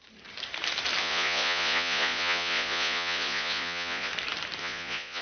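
Large audience applauding, the clapping starting a moment in and building to a steady level within about a second.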